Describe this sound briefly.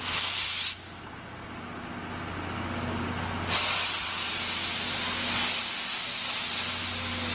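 Steam locomotive C61 20 releasing steam.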